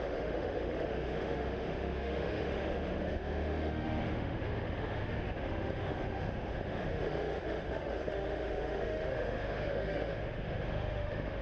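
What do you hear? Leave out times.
Kart engine running at racing speed, its pitch rising and falling again and again as it revs up along the straights and drops back for the corners.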